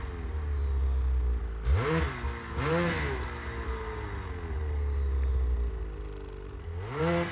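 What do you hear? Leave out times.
Ski-Doo snowmobile engine idling, blipped in short revs.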